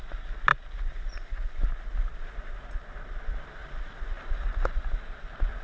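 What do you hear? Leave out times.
Mountain bike riding fast over a dirt trail, heard through a helmet-mounted GoPro Hero 3 Black in its housing: steady wind buffeting and low rumble, broken by irregular sharp knocks and rattles as the bike hits bumps.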